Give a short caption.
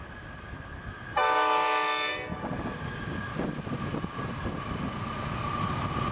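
Intermodal freight train hauled by two NR-class diesel-electric locomotives passing.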